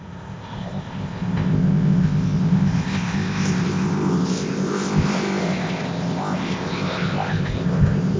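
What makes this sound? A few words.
race car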